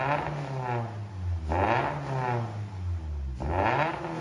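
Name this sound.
car engine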